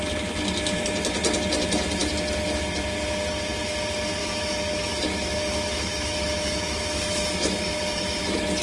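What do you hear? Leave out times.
Bench pillar drill's electric motor running at a steady speed, a constant hum with several fixed tones.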